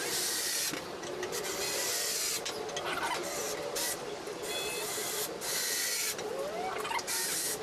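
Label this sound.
cordless drill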